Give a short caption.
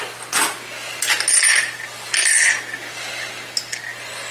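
Small metal hardware clinking and ticking as a hook is fitted through the pipe cap and its washer and nut are wound on until they stop.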